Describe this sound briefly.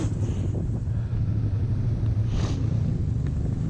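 ATV engine idling steadily with a low, even drone.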